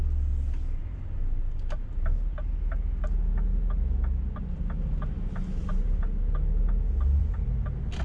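Scania S500 truck cab on the move: a steady low diesel drone, with a regular light ticking at about three a second for several seconds and a few brief hisses.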